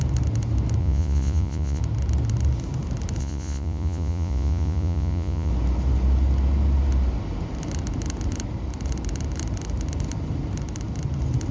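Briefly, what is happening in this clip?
Car running slowly over snow-covered streets, heard from inside the cabin.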